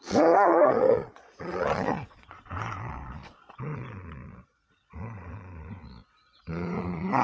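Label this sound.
dog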